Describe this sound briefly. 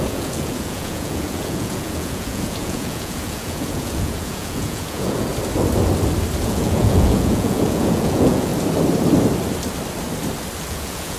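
Steady rain falling, with thunder rumbling over it.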